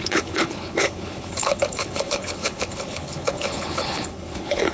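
Salt shaker jar being shaken over a bowl: a few sharp clicks as its cap comes off, then a quick run of light rattling ticks, about six a second, as the salt is shaken out.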